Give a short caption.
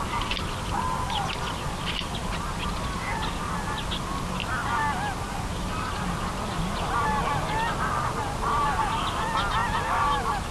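A flock of geese calling, many overlapping honks through the whole stretch, with a few sharp clicks standing out briefly.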